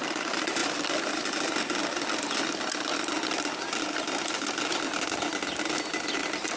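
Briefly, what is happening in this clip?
Hard plastic tricycle wheels rolling over an asphalt path, a steady grinding rumble with scattered rattles and clicks from the tricycle.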